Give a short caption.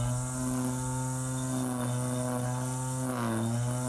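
Electric string trimmer running steadily, its motor and spinning line giving a constant hum whose pitch dips briefly several times as the line bites into grass along the edge.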